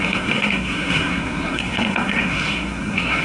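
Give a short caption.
Knife slicing a fillet off a small redfin perch on a plastic cutting board: soft scraping cuts and a few sharp clicks of the blade against the board, over a steady low hum.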